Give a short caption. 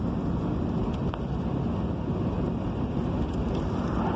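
Steady road and engine drone heard from inside a moving car's cabin, with a constant low hum.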